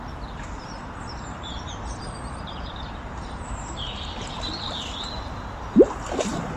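Outdoor background hiss with small birds chirping and calling. About six seconds in comes a short, loud squeak rising quickly in pitch, with a fainter one just after.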